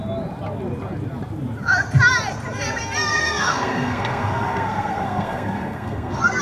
Parliament Square, London, UK - March Against Racism
England, United Kingdom